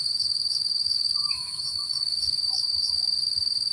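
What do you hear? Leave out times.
Steady chorus of insects.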